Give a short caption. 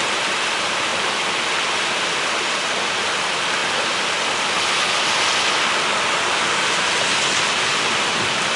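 Heavy rain pouring in a storm with gusty wind.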